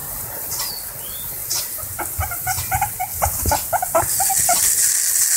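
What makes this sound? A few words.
guinea pig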